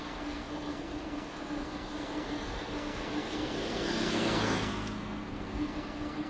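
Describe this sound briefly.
Steady road and wind noise from a bicycle ride along a road.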